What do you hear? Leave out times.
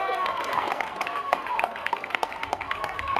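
Indoor volleyball rally on a hardwood gym court: sneakers squeaking, the ball being struck, and players and spectators calling out.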